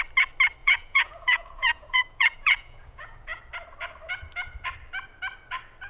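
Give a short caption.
Turkey calls at close range.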